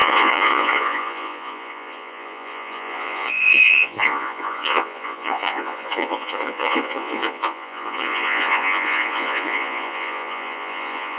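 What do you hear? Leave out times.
Old police two-way radio recording from a 1963 Dallas Police Dictabelt: dense static and hiss through a narrow radio band.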